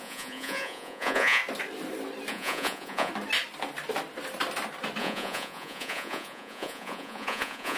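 Corrugated cardboard carton rustling, scraping and knocking as it is lifted off a front-load washing machine, with irregular clatter throughout.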